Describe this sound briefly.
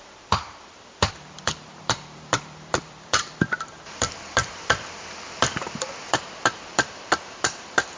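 Wooden baton knocking a blade down through sticks to split kindling.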